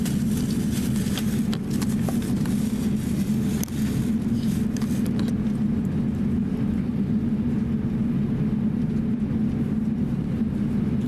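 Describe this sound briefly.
Steady low rumble inside the passenger cabin of an Airbus A350-900 taxiing, the hum of its Rolls-Royce Trent XWB engines at taxi power mixed with the cabin air system.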